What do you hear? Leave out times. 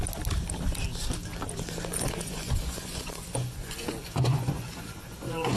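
Low voices and scattered clicks.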